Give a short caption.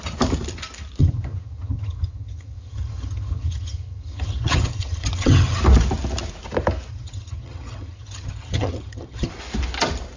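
Labrador puppy moving about: irregular thumps and scuffles of its paws on a cushioned dog bed and wooden floor, with metal tags on its collar jingling.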